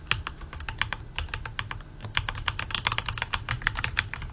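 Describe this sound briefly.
Typing on a Dygma Defy split mechanical keyboard fitted with thick-walled dye-sublimated PBT keycaps.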